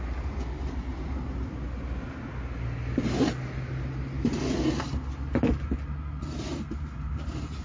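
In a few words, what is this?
shovel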